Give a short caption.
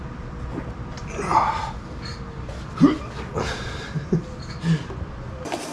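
Hands and tools working a rubber windshield seal into its groove: scattered knocks, clicks and rubbing.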